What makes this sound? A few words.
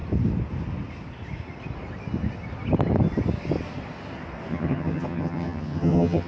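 wind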